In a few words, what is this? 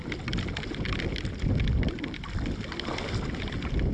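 wind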